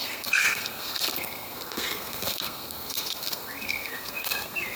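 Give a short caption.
Plastic plant pots knocking and scraping on gravel as puppies carry and mouth them: scattered sharp clicks with a few brief scrapes.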